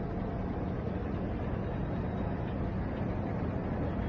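Room noise of a large airport terminal hall: a steady low rumble with a hiss over it and no distinct events.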